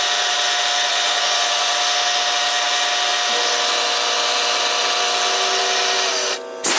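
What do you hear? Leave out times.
Milling machine running and taking a light cleanup cut on a small casting.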